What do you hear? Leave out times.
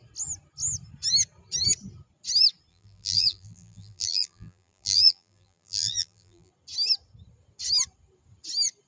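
Male olive-backed sunbird (sogon) giving a long series of sharp, high chirps.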